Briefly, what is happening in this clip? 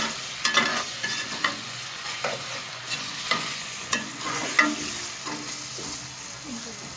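Chopped tomatoes, browned onions and ginger-garlic paste sizzling in oil in a metal pot, stirred with a perforated steel ladle that scrapes and clinks irregularly against the pot: the masala base being fried so the tomatoes cook down.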